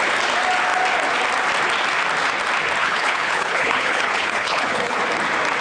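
Audience applauding: many people clapping steadily in a dense round.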